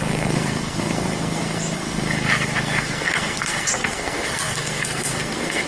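Domestic tabby cat purring close up, in steady cycles of about one a second. A couple of sharp clicks and a few short high chirps come in near the middle.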